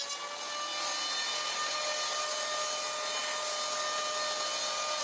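Electric hand planer: a brief cut along the wooden door's bottom edge at the start, then the motor runs free with a steady whine. Near the end the whine falls in pitch as the planer is switched off and its cutter drum spins down.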